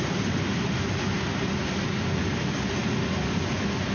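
Steady background machine noise: a constant low hum with a faint held tone, unchanging in level.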